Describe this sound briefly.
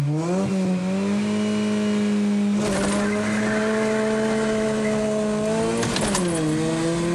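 Car engine accelerating hard from a standing start in a drag race, heard from inside the cabin.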